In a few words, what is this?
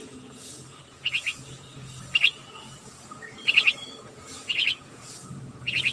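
myna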